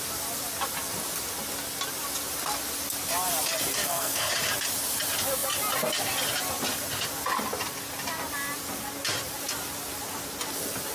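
Meat slices sizzling on a flat-top griddle, with a metal spatula scraping and clacking against the steel. The clacks come thickest in the middle, and one sharp clack falls near the end.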